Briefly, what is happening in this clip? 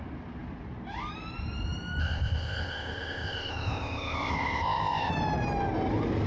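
Emergency vehicle siren giving a single wail.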